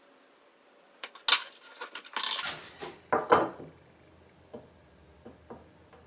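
A metal square being handled and laid on a laminate worktop: sharp metallic knocks and clatter, the loudest about a second and a half and three and a half seconds in, with a short scraping rustle between them, then a few light taps.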